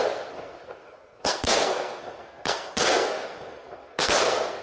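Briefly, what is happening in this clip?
Allevi 'Seminatore al tramonto' pressed 48-shot, 20 mm consumer firework cake firing.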